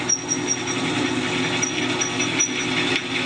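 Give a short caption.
Drill press running with its bit grinding into a hardened, not annealed, high-carbon steel railroad clip: a steady motor hum under rough cutting noise.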